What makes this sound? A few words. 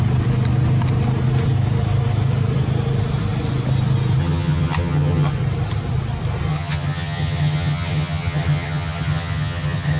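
vehicle engine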